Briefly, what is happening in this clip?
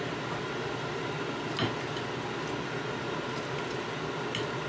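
A knife cutting through a fried green tomato on a plate.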